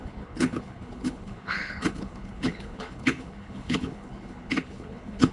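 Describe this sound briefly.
Knife cutting notches into the rind of a watermelon on a wooden chopping board.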